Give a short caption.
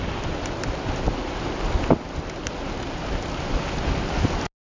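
Strong straight-line storm winds gusting and buffeting the microphone, with rain spattering and ticking on the car.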